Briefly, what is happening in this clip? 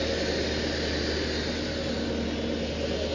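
An engine running steadily at idle, with a constant low hum and no change in speed.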